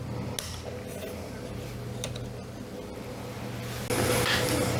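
Two sharp clicks, the first the loudest, then a louder stretch of clatter and handling noise near the end, over a steady low electrical hum.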